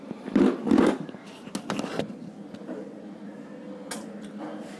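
Plastic panel-indicator lamps and other plastic switchgear parts being handled and set down, knocking and clattering against one another. There are two louder knocks in the first second, a quick run of clicks about two seconds in, and a single click about four seconds in.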